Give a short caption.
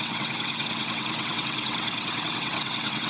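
Zlín Z-526F's Walter M137 inverted six-cylinder engine idling steadily on the ground with the propeller turning, in its pre-take-off engine check. The engine note holds even throughout, with no run-up.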